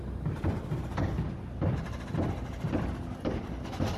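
Construction-site machinery: a diesel engine running steadily under a regular knocking, just under two knocks a second.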